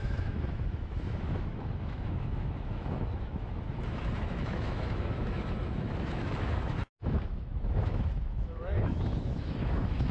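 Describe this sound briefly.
Strong wind buffeting the microphone in a loud, continuous rumble, with sea surf beneath.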